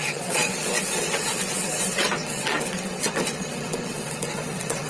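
Diesel engine running steadily, with several sharp knocks and clatters over it.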